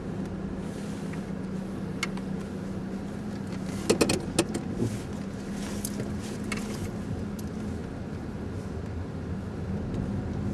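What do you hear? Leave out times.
Keys jangling and scattered clicks.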